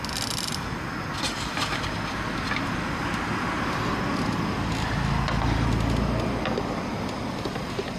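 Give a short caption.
Steady background road traffic with passing cars, and a few light clicks and knocks from plastic AeroPress Go coffee-maker parts being handled on a table.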